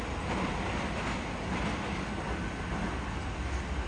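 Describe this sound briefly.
Yokohama Municipal Subway 4000-series train running through a tunnel, heard from inside the passenger car: a steady loud rumble of wheels on rail with car-body noise.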